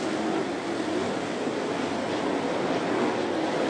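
A pack of dirt late model race cars running at speed around a clay oval, their V8 engines blending into one steady drone.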